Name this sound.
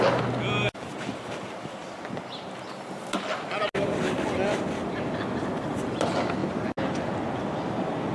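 catcher's mitt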